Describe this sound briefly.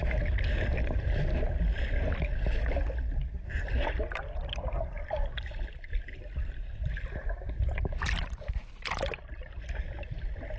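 Wake boat engine running steadily and the wake rushing and spraying beside a wakesurf board.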